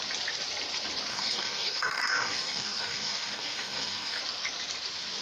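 Thick botok spice paste cooking in a wok, a steady fizzing sizzle of hot oil in the paste, with a short louder burst about two seconds in.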